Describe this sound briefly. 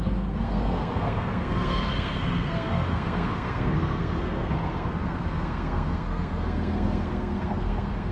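Outdoor town ambience: steady road traffic with car engines running, and people talking in the background.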